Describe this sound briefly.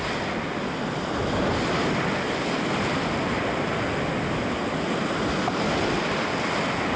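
Loud rush of whitewater rapids close around a kayak running the river.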